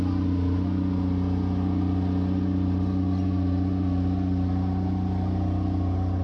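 Heavy diesel engine running at a steady speed, a constant low drone that neither rises nor falls.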